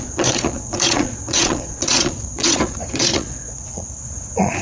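Ratcheting wrench being worked on a grille guard bracket bolt: about seven short clicking strokes, roughly two a second, stopping a little past three seconds in. A steady high insect chirring runs behind.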